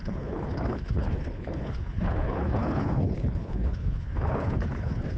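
Heavy wind buffeting the microphone over a low rumble, with constant small rattles and clicks, as from a mountain bike running over a dirt trail.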